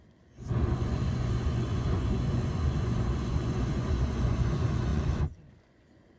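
Hot air balloon's propane burner firing in one blast of about five seconds, starting and cutting off suddenly.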